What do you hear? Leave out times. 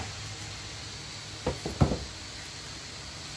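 A cat climbing into an empty cardboard box and moving about inside it: a run of hollow cardboard knocks and scrapes.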